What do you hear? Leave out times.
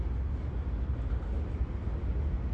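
Freight train of tank cars and covered hoppers rolling slowly past with a steady low rumble.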